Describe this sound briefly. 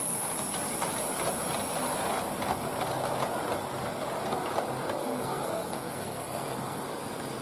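OO-gauge model locomotives and coaches running on sectional track: a steady rattle of small wheels over the rails and rail joints.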